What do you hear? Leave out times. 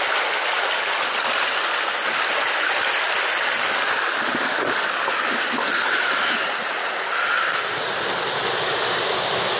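Mountain stream water rushing steadily over stones, with a few sharp knocks here and there.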